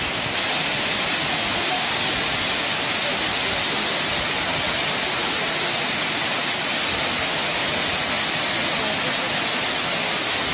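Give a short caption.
Waterfall cascading down a broad rock face.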